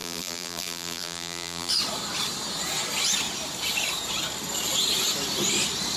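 Radio-controlled race trucks driving on an asphalt track in short throttle bursts, their motors giving short high whines and quick rising chirps over a steady outdoor background.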